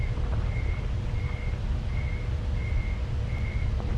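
A quiet pause: low room noise with a faint steady hum, and a soft, short high chirp that repeats about every 0.7 seconds.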